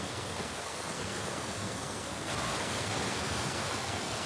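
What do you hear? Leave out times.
Mountain creek running high with snowmelt, raging.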